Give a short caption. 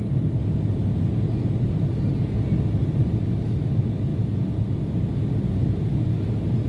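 Steady, low rumble of an airliner in flight heard from inside the passenger cabin: engine and airflow noise, even and unbroken.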